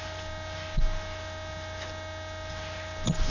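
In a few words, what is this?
person moving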